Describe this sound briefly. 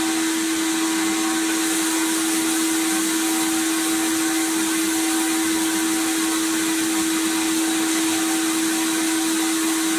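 Sandblasting cabinet in use: a steady hiss of air and abrasive from the blast nozzle over a steady hum, stripping a pressed-steel toy car chassis to bare metal.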